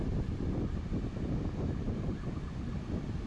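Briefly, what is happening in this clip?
Wind buffeting the phone's microphone.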